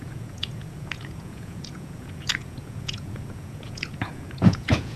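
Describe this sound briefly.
Chewing honeycomb close to the microphone: faint, scattered wet clicks and smacks.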